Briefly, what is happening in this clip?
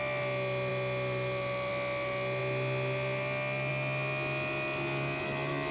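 HobbyZone Super Cub RC plane's electric motor and propeller whining steadily in flight, heard from a camera on board the plane.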